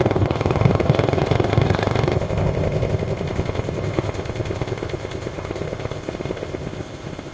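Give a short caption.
Motovox minibike's modified Predator 224cc single-cylinder engine running hard and steady under load.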